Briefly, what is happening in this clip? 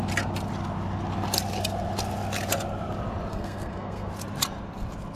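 Motor vehicle going by.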